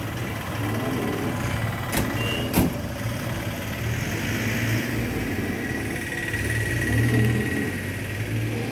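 Street traffic: motor vehicle engines running and passing on the road, with two sharp clicks a little under two and a half seconds in and again about half a second later.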